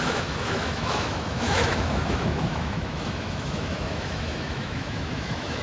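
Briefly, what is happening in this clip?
Freight cars rolling past close by.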